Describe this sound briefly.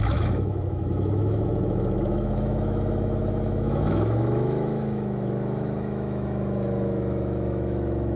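Freshly rebuilt Chrysler Marine 318 V8, a 1987 truck long block converted to opposite rotation, running on a test stand.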